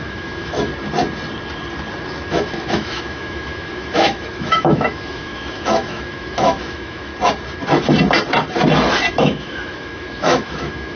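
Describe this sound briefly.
Wooden frame stock and marking tools being handled on a workbench: irregular light knocks and clicks, with a few longer scratching strokes of a pencil drawing layout lines on the wood.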